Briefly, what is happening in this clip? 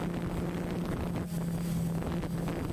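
DJI Phantom FC40 quadcopter's motors and propellers humming steadily in flight, picked up by the camera on board, with wind rushing over the microphone. The hum's pitch wavers and dips a couple of times.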